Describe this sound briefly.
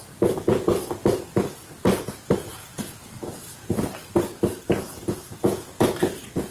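Marker pen writing on a whiteboard: a quiet run of short, irregular strokes and taps.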